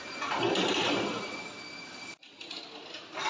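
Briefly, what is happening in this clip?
A modular kitchen drawer sliding on its runners: a sharp click as it is pulled.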